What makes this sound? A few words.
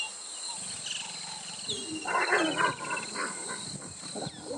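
leopard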